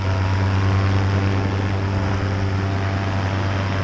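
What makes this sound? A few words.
paramotor engine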